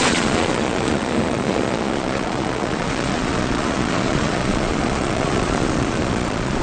Sound of waves as the tide comes in.